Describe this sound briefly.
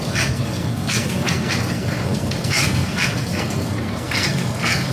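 Water running, as from a tap, with irregular splashes and clicks.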